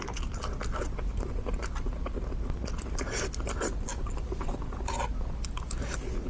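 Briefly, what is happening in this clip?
Close-miked eating: biting and chewing of chili-sauced enoki mushrooms and scallops.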